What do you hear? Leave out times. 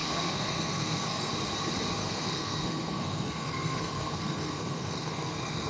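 Large sawmill band saw running steadily while a mango wood slab is fed through the blade, with a constant whirring, rasping cutting noise.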